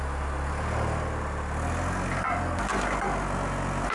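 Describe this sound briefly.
A propane forklift's engine running with a steady low hum.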